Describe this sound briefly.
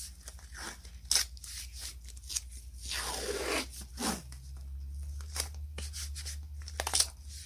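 Masking tape being pulled off its roll.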